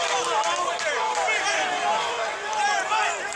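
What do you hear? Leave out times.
Many voices of football players and coaches talking and shouting over one another.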